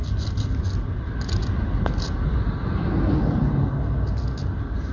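Steady low rumble of a moving car's road and engine noise, heard from inside the vehicle, with a few faint light ticks.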